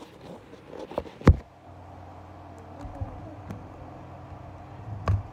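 Handling knocks and thumps against a workbench, the loudest a sharp knock a little under one and a half seconds in and another about five seconds in, over a steady low hum.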